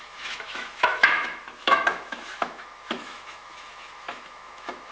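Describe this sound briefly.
Wooden barrel staves knocking and clattering against each other and the hoop as a cooper stands them up one by one, setting up the shell of a herring barrel.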